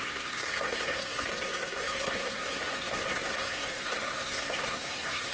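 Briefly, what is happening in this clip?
Wort running in a steady stream from the bottom ball valve of a stainless steel mash kettle into a plastic jug as it fills. The wort is drawn off from under the false bottom to be poured back on top, setting the grain filter bed before recirculation.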